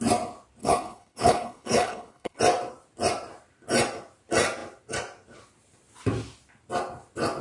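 Large tailor's scissors cutting through cloth: a run of short snips, about one and a half a second, with a brief pause partway through.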